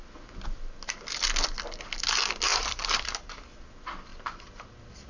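A stack of baseball trading cards being slid and shuffled by hand, card over card. There is a run of papery rustling and scraping strokes from about one to three seconds in, then a few lighter ticks.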